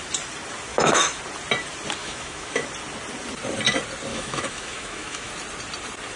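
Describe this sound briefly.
Metal clinks and knocks of a steel spanner on the impeller nut of a three-phase sewage pump held in a vise.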